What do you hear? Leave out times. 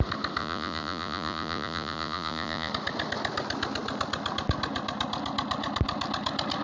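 JD 25 hp Chinese 1115 single-cylinder diesel engine running steadily under load, belt-driving an irrigation water pump, with a fast, even firing beat.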